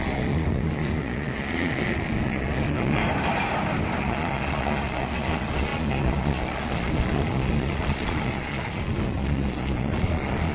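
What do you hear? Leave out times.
Hyundai crawler excavator's diesel engine running steadily under load as its bucket drags through a heap of crushed stone, spreading it level.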